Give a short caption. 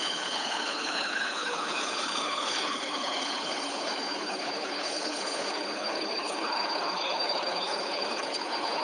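Škoda 109E (ČD class 380) electric locomotive arriving with its train. The traction converters give a whine of several tones.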